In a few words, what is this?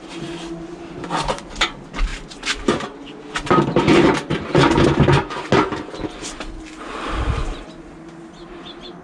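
carpentry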